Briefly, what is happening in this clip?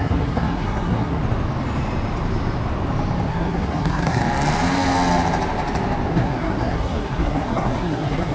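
Steady city street traffic: cars and delivery vans driving past, with engine hum.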